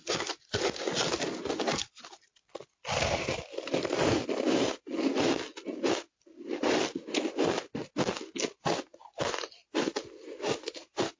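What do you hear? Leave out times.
Frozen matcha ice being bitten and chewed close to the microphone: dense, crackly crunching in repeated bouts with brief pauses.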